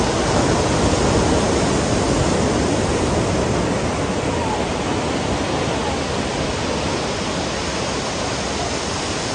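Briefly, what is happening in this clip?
Ocean surf breaking and washing up a sandy beach.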